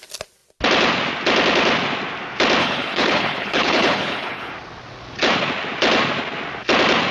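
Gunfire: a string of sharp shots or short bursts starting about half a second in, irregularly spaced, each trailing off in echo.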